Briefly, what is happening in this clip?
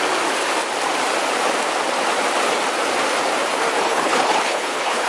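Torrential tropical downpour: dense, steady rain falling on a tarp overhead and on the forest floor, with water streaming off the tarp's edge.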